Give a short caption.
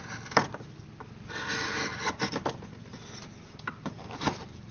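A carving gouge cutting shavings from the inside of a birch kuksa cup.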